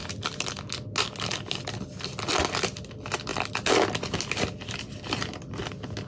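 Crinkly wrapper of a 2020 Topps Heritage Minor League baseball card pack being torn open and peeled back by hand: a run of irregular crackles, loudest about two and a half seconds in and again a second and a half later.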